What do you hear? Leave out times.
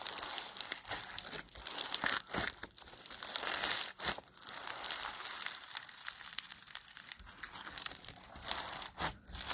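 Floam slime packed with small foam beads being stretched, pulled apart and squeezed by hand, giving a dense, irregular crackling and crunching.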